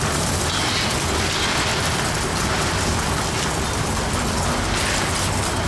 weinbergsweg, wind
17.03.2009 20:25 wind in der fassadenabdeckung am gegenüber liegenden haus, blätter, schritte // wind in the facade coverage, leaves, steps
Berlin, Germany, 17 March 2009